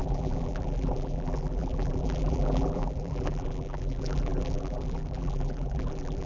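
Heavy wind buffeting the microphone on a pedal kayak under way across choppy water, a loud, gusting low rumble.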